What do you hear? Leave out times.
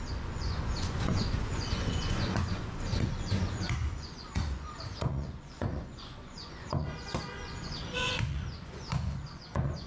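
Butcher's cleaver chopping goat meat and bone on a wooden chopping block.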